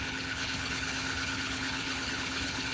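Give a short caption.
Toro Power Max snowblower engine turned over by its plug-in electric starter in two long cranks without catching.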